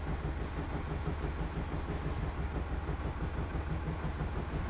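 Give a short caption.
Small fishing boat's engine idling steadily, with a rapid, even low pulse.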